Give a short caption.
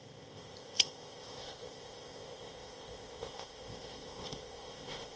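Scissors snipping paper sticker sheets.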